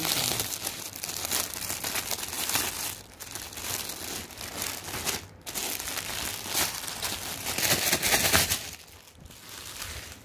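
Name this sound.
plastic wrapping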